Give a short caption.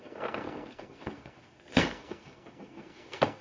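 Cardboard toy box being opened by hand: an irregular string of scrapes, knocks and rustles of cardboard.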